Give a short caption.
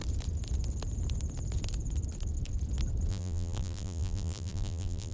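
Hand soldering on a circuit board: faint irregular clicks and crackles of the iron tip and solder wire working the pads, over a low rumble and a thin steady high whine.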